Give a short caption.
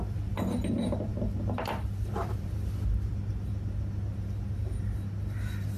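Miniature terracotta toy pots, a small dish and a jug being picked up and set down on a hard surface: scattered light clinks and knocks of clay, over a steady low hum.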